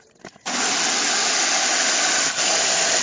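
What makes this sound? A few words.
power tool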